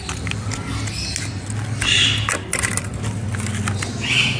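Thin plastic jelly cups being handled: lids peeled back and cups squeezed, with crinkling and a few sharp clicks, the loudest two close together a little past halfway. A steady low hum runs underneath.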